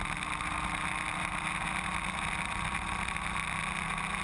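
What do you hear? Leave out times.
Racing kart engine running hard at race pace, its pitch slowly rising and falling as the kart speeds up and slows through the corners.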